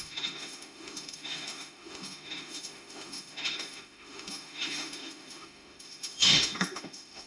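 Cable machine chain and handle jangling in a steady rhythm through tricep pushdown reps. About six and a half seconds in comes a loud metal clank as the handle is released and the weight stack drops, with a smaller clank near the end.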